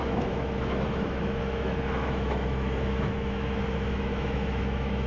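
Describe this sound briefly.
A motor vehicle's engine running steadily, a constant low drone with a steady hum and a wash of road noise over it.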